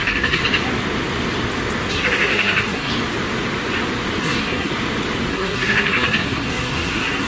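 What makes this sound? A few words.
animal calls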